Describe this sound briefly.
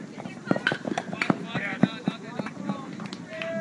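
Voices of players and spectators calling out across a baseball field.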